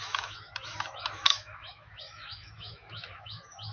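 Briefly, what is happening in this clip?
Birds chirping in quick, short notes.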